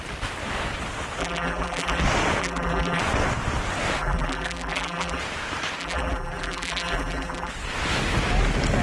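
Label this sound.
wind noise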